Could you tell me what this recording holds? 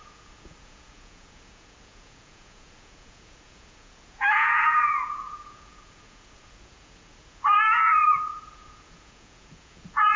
Cri strident et rauque d'un renard, au milieu d'une nuit fraîche de janvier. Saison des amours.
Les commentaires sont aussi les bienvenus :-)
The shrill, hoarse cry of a fox, in the middle of a chilly January night. Love season.
Want to support this sound project?
Many many thanks
animal, cry, field-recording, foret, fox, french, nuit, plainte, renard